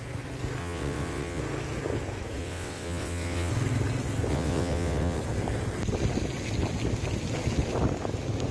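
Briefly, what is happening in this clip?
Wind buffeting the microphone.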